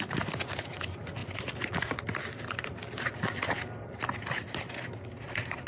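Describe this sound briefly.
A small cardboard toy blind box being opened by hand: the cardboard tears and crinkles, with many small clicks and rustles.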